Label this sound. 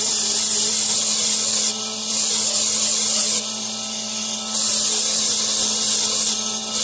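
belt grinder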